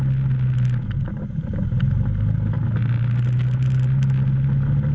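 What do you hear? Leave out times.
ATV engine running as the quad rides along a dirt trail, its pitch rising and falling several times as the throttle is worked.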